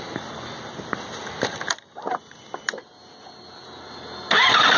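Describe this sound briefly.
Yamaha R6 inline-four sport bike with an M4 mid-pipe/Y-pipe exhaust starting up: a few clicks.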